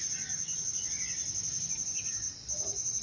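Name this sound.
insect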